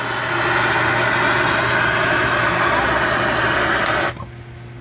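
Bernzomatic trigger-start torch flame hissing steadily as it heats a copper pipe's soldered joint to melt the solder, then shutting off suddenly about four seconds in, with a short click just before.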